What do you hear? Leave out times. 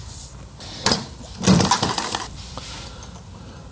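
Metal clinks and clunks from a Dillon RL550 reloading press and its dies being worked by hand: a handful of separate knocks.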